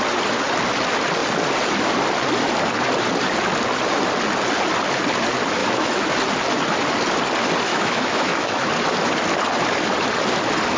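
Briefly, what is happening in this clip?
Steady, unbroken rushing-water noise like a flowing stream, serving as the masking bed of a subliminal track with affirmations embedded beneath it.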